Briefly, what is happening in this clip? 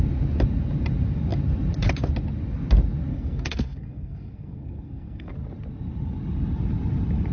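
Clicks and plastic rattles from handling the USB/auxiliary audio receptacle module and its wiring connector in the center console, over a steady low rumble.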